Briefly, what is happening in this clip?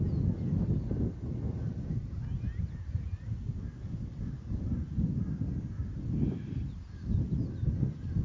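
Wind buffeting the microphone in uneven gusts, a low rumble throughout, with faint short chirps of small birds in the background.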